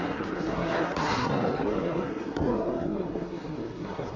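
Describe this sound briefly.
Cricket bat striking the ball again and again during net batting practice.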